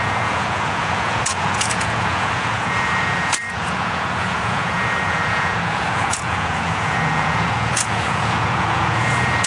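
A sledgehammer striking the plastic case of a Linksys WRT54GL wireless router lying on grass, giving short, sharp knocks every second or two. Under the knocks is a loud, steady roar of highway traffic.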